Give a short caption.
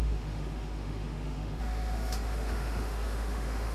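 Tata Hitachi 120 hydraulic excavator's diesel engine running steadily under load, heard from inside the cab as a deep, constant rumble.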